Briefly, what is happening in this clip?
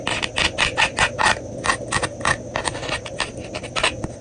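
Thin metal spatula scraping and picking makeup out of the small plastic pans of an eyeshadow and lip gloss palette.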